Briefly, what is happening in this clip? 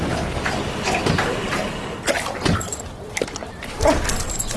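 A dog lapping water from a toilet bowl.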